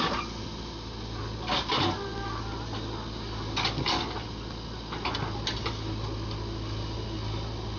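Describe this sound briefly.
JCB 3DX backhoe loader's diesel engine running steadily under load as it works its backhoe.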